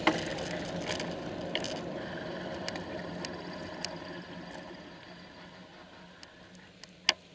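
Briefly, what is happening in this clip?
Bicycle riding through slow town traffic, heard from a camera mounted on the bike: irregular clicks and rattles from the bike and camera mount over a steady hum of traffic.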